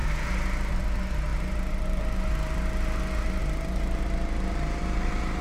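A small motor running steadily with a fast, even mechanical rattle, and a faint tone over it slowly rising in pitch.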